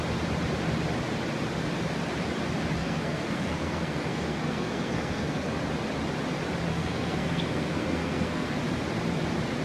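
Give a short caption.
Several water-damage restoration air movers (floor blower fans) running together, a steady rush of air over a constant low hum, drying out a flooded floor.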